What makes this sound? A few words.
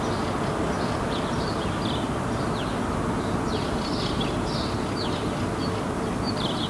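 bird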